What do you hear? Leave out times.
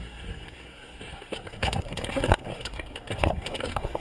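Mountain bike descending a rough dirt and rock singletrack: wind buffeting the microphone in swelling gusts, tyre noise on the dirt, and frequent sharp rattles and clacks from the bike jolting over rocks.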